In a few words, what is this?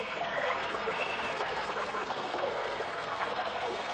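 chime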